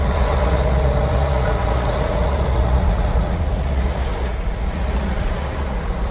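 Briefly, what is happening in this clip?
Military vehicle's engine running steadily close by, a low sound with a slight hum that slowly eases.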